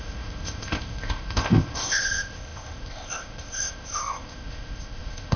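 A Miniature Pinscher whining in a string of short, high-pitched squeaks lasting about two seconds, just after a single thump, with a few light clicks scattered through.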